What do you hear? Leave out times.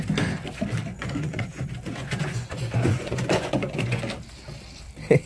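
A person's low voice chuckling and murmuring softly, with no clear words.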